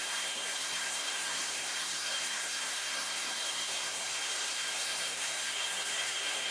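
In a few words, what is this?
air drill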